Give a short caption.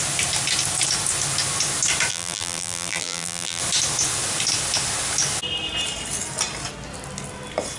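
Boondi sizzling and popping as they deep-fry in hot oil: gram-flour batter drops being fried only lightly, to be lifted out before they turn crisp.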